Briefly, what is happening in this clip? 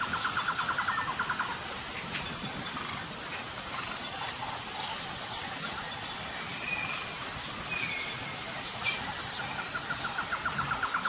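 Bird calls.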